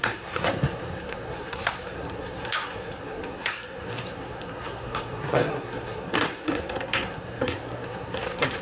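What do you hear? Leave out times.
Clatter and knocks of a cash register's plastic coin tray and a metal cash box being handled on a countertop: sharp clicks and thuds at irregular intervals throughout.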